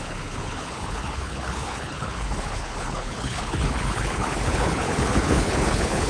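Fast-flowing, flood-swollen river rushing, a steady wash of water noise that grows louder about halfway through, with wind buffeting the microphone.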